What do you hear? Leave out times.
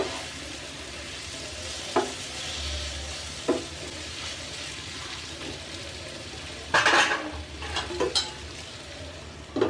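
Spiced raw banana slices sizzling in a nonstick frying pan while a spatula stirs and scrapes them.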